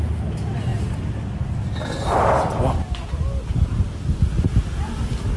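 Outdoor street ambience: a steady low rumble of wind on the microphone with indistinct voices of passers-by, and a brief louder rush of noise about two seconds in.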